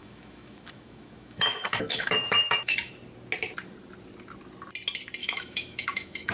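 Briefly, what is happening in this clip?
Kitchen prep sounds: light keyboard tapping.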